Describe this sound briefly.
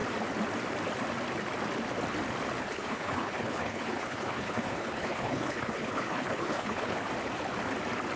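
A stream flowing steadily: an even, unbroken rush of running water with little low rumble.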